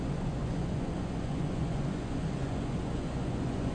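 Steady low machinery drone aboard a containership, a constant rumble with a low hum in it.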